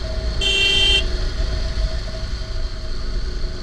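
A vehicle horn honks once, a short blast of about half a second near the start, over the steady running of a motorcycle engine and low wind rumble on the move.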